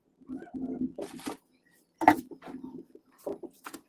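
Handling noise: a series of sharp clicks and rustles as the battery leads are moved about inside an open plastic UPS case. The sharpest click comes a little over two seconds in.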